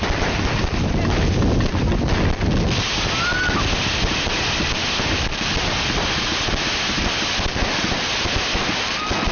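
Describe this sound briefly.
Fireworks going off in rapid succession at close range: a dense run of bangs from bursting shells.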